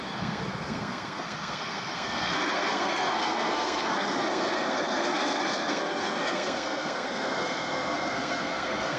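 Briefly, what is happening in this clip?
Rolls-Royce Trent 970 jet engines of a British Airways Airbus A380-841 during landing and roll-out, with a steady high whine over dense engine noise.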